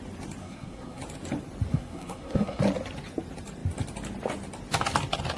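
Light, irregular clicks and taps of someone eating, with utensils knocking on a bowl, growing denser about four and a half seconds in.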